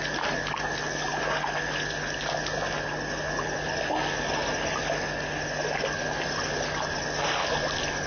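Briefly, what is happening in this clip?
Elephants drinking at a waterhole: irregular splashes and trickles of water as they draw it up with their trunks and let it run, over a steady high-pitched drone and a low hum.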